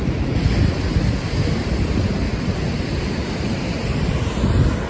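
Wind buffeting the phone's microphone over the steady wash of ocean surf breaking below the pier.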